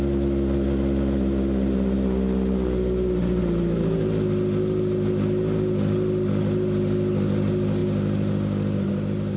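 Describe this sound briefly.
Kawasaki Ninja ZX-25R's 250 cc inline-four engine idling fast just after starting.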